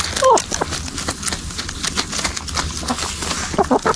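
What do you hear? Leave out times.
Hens pecking at a tray of greens and fruit, beaks tapping and rustling through the parsley.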